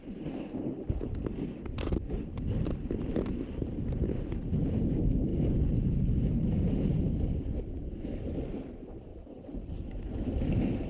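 Wind rushing over an action camera's microphone during a snowboard run downhill, mixed with the board sliding and scraping over packed snow. The rush swells and eases, dips about nine and a half seconds in, then builds again.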